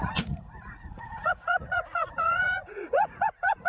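A single shot from a Stevens bolt-action .410 shotgun about half a second in, followed by snow geese honking in a rapid series of repeated calls.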